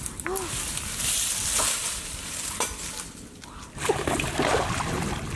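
Shallow muddy water splashing and sloshing as a person wades and sweeps a hand push net through it, louder from about two-thirds of the way in. Before that, a hiss of rustling with a few light knocks.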